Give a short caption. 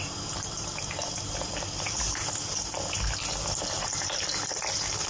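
Cheese-filled börek turnovers frying in shallow hot vegetable oil.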